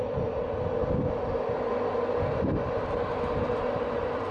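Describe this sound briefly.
LNER InterCity 225 train of Mk4 coaches running slowly past along the platform: a steady whine held throughout over a rumble of wheels on rail, with irregular knocks as the wheels pass over rail joints.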